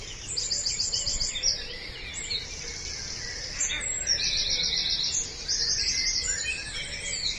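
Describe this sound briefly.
Birds chirping and trilling over a steady outdoor background hiss.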